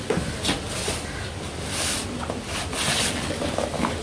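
Cardboard drone box being opened and handled: scattered light taps and clicks with a few brief scraping, sliding rustles as the lid and inner flaps come open, over a steady low rumble.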